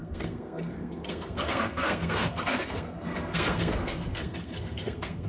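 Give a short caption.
A cat scratching and shifting its paws in a litter box.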